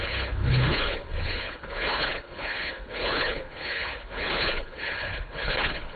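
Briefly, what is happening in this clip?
Stocker Tornado 180 folding pruning saw cutting through a thin woody trunk.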